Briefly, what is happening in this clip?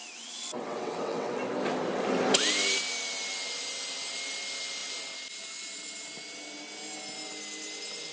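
Electric angle grinder with an abrasive disc grinding the hardened steel teeth of a spiral bevel differential pinion, its motor whine dipping briefly in pitch again and again as the disc bites into the teeth.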